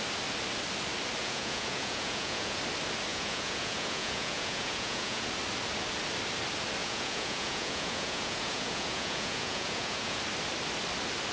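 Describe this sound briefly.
Loud, steady hiss like radio static, even and unchanging throughout, with no engine or propeller tone in it.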